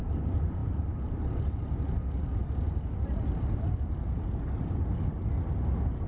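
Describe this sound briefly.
Airbus A380 rolling along the runway after touchdown, heard inside the cabin: a loud, steady, deep rumble, with a faint whine slowly falling in pitch.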